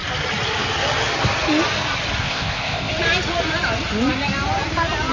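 Several people talking at a busy food stall, the voices overlapping, over a steady low rumble.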